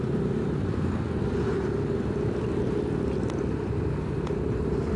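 Yamaha NMAX 155 scooter's single-cylinder engine running steadily while riding at low road speed, under a dense, even low rumble.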